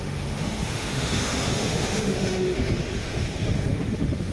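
Engine and road noise of a moving vehicle heard from inside the cabin, a steady low rumble, with one short sharp click near the end.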